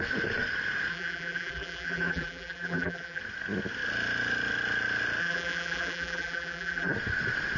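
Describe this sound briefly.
Motorcycles idling and moving off slowly, heard from a handlebar-mounted action camera: engine and wind noise with a steady high whine and occasional knocks.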